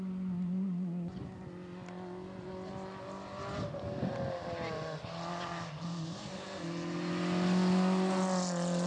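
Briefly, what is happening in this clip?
Rally car engines at full throttle on a tarmac stage, revving hard and climbing in pitch.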